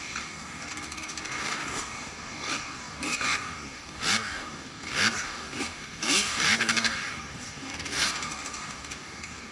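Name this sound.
dirt bike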